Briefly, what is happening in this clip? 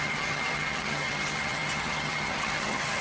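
Steady cabin noise of a Boeing 777-300ER before takeoff: air-conditioning hiss with a thin, high, steady whine, and a few light clicks.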